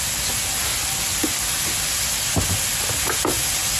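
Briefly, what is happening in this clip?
Metal spatula scraping and clacking against a metal wok as fried rice is stir-fried, over a steady sizzle.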